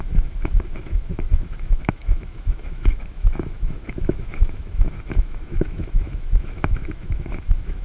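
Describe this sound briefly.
Mountain bike rolling over a concrete road, heard through a handlebar-mounted camera.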